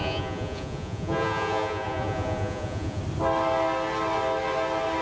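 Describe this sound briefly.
Freight train's locomotive horn sounding a long series of long and short blasts as it approaches the crossing, over the low rumble of the train.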